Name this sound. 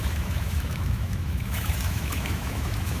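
waves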